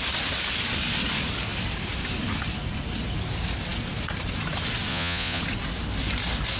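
Leaves and stems rustling as hands push into leafy plants, with a few light clicks and taps, over a low steady rumble.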